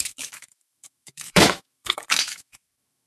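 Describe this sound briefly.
Partly filled plastic water bottle being flipped and landing or falling over on a drawer top: a series of sharp knocks and thuds.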